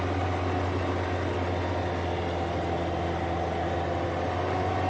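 Engine of a side-by-side utility vehicle running at a steady speed while driving, heard from inside its enclosed cab as a constant low drone that holds one pitch throughout.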